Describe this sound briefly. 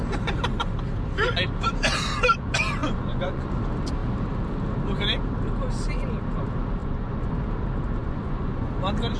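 Steady road and engine rumble inside a moving car's cabin.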